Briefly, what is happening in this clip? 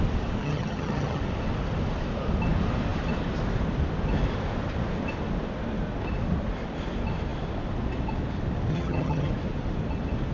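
Steady low rumble of wind on the microphone and road noise while riding a bicycle through city traffic, with a few louder bumps.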